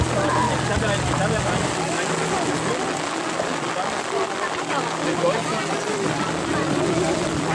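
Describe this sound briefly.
Steady rain with many people talking at once.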